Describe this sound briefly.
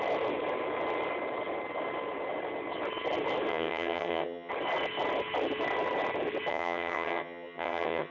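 Kamov Ka-26 helicopter in flight, heard from inside the cabin: its twin radial piston engines and coaxial rotors make a loud, steady din with a steady high whine running through it.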